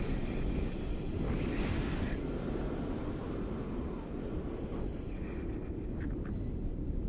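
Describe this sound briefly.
Airflow buffeting an action camera's microphone in paraglider flight: a loud, steady rush that swells and eases several times.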